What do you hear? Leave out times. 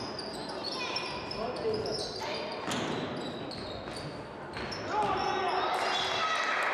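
Basketball game on a hardwood court: the ball bouncing, sneakers squeaking and players and spectators calling out, all ringing in a large gym.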